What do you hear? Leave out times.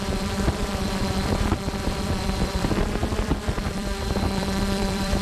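3DR Solo quadcopter's electric motors and propellers heard from its onboard camera in flight: a steady buzzing hum with a thin high whine above it, over a constant rushing noise. The hum's overtones shift a little as the drone manoeuvres.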